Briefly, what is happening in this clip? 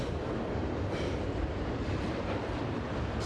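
Long freight train's cars rolling steadily past with a loud rumble, the wheels squealing in bursts.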